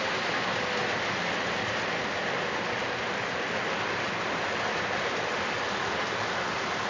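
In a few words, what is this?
model train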